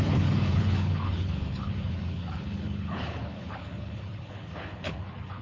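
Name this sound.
van engine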